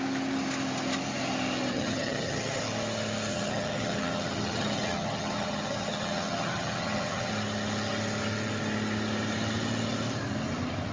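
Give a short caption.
Mega truck engines revving under load as the trucks push through a mud pit.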